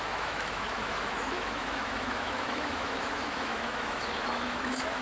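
River water running past a gravel bank, a steady even rushing.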